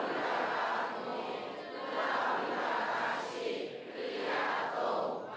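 Many voices reciting together in unison, in about four phrases that swell and fade.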